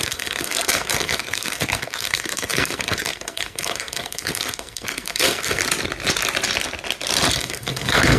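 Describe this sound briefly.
Clear plastic packaging bag crinkling and crackling as hands tear it open and pull out the plastic Play-Doh moulds inside.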